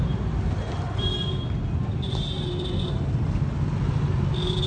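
Busy street traffic: motorbike and scooter engines running in a steady rumble, with vehicle horns honking three times, the middle honk the longest.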